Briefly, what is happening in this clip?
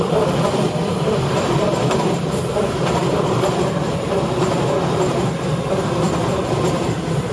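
Madrid Metro electric train. Its motor whine falls steadily in pitch over the running noise as it slows.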